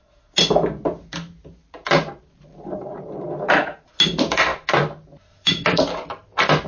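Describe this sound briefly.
Bar billiards balls struck with a cue: after a short silence, a long run of sharp clicks as cue meets ball and ball meets ball, knocks against the cushions and thunks as balls drop into the holes, with a low rumble of balls rolling between the strikes.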